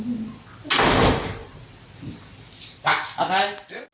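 A sudden loud bang about a second in, a door slammed shut. Near the end a woman's voice breaks into sobbing cries.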